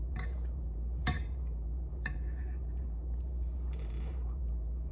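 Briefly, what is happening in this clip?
A metal spoon and fork clink and scrape against a plate, with about seven sharp clinks spread through. Quiet chewing and mouth sounds of eating soft chicken and rice fill the gaps over a steady low hum.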